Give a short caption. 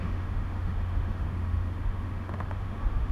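Shallow stream water rippling, under a steady low rumble of wind on the microphone.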